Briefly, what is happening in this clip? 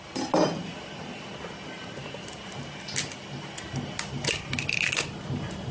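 Eggs being cracked against glass bowls: a few light clinks.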